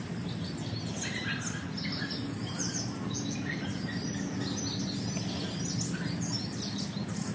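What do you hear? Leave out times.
Small birds chirping and calling on and off, over a steady low hum.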